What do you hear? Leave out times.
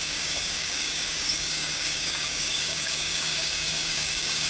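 H&K filling machine running at 110 bottles per minute: a steady hissing rush of liquid and gas through the filling valves over a low machine hum, growing gradually louder.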